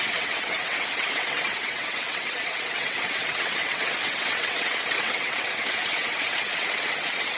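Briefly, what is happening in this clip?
Steady loud rush of air through sheet-metal ductwork under a duct-cleaning vacuum, an even hiss that carries on without a break.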